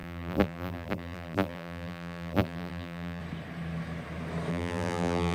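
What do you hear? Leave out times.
Vehicle engines running in several clips joined by hard cuts: a few sharp clicks.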